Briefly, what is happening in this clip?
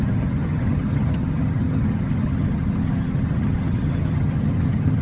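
Old pickup truck running, heard from inside its cab: a loud, steady engine drone with rumble that holds level throughout.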